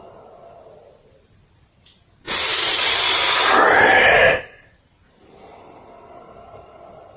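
A man breathing through the effort of a seated hip exercise rep: a faint inhale, then a loud, forceful exhale about two and a half seconds in that lasts about two seconds and ends with a short voiced rise, then another faint inhale.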